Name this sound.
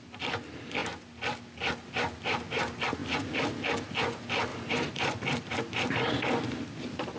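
rubbing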